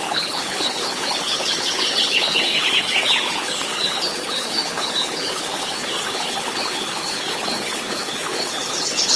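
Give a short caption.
Nature ambience of running water, a steady even rush.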